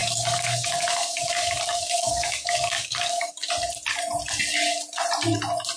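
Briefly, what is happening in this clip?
Hot oil sizzling around chicken kabab pieces deep-frying, with a dense run of small crackling pops over a steady faint hum.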